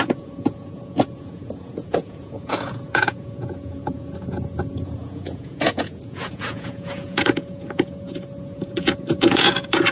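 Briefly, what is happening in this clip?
Small metal furniture fittings clinking and clicking as they are handled and pushed into the pre-drilled holes of a particle board panel: irregular sharp clicks.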